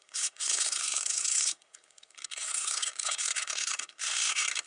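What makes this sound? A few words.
wood abrading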